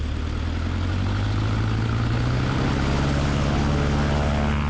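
A 1949 Cessna 140A's engine and propeller running up at high power for the pre-takeoff run-up. The pitch climbs slightly over the first couple of seconds, then holds steady and loud.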